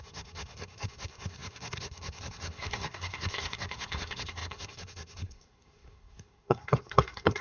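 Raw potato grated on a stainless steel box grater in rapid, even scraping strokes. The grating stops after about five seconds, and four sharp knocks follow close together about seven seconds in, with one more just before the end.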